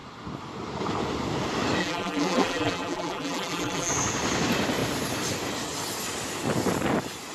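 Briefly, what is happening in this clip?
Electric regional passenger train running through at speed.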